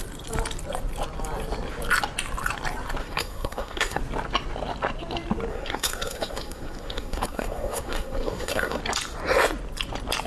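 Close-miked chewing and sucking of spicy sea snail meat: an irregular run of wet mouth smacks and sharp clicks.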